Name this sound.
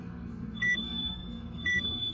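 timer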